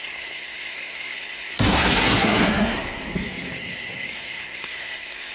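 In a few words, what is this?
bang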